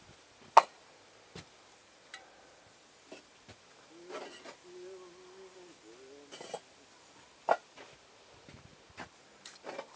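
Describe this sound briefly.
Scattered sharp knocks and clicks from bricks and bricklaying tools being handled on site.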